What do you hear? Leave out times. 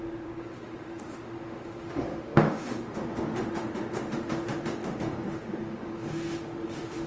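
Cleaver chopping garlic on a plastic cutting board: runs of quick, even chopping taps.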